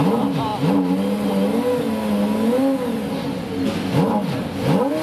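Porsche Carrera GT's 5.7-litre V10 idling while stationary, blipped with several short throttle revs that rise and fall quickly, two early on and two more near the end.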